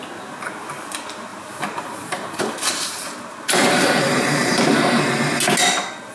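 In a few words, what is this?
can seamer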